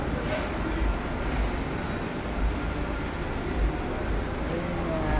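Motor vehicles running and pulling away on a ferry's enclosed car deck, a steady low engine rumble over a constant background noise, with people's voices faint in the mix.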